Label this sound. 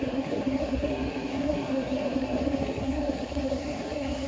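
steam locomotive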